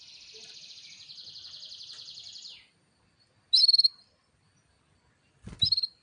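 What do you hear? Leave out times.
Female domestic canary calling.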